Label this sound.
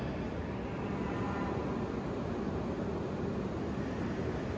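train station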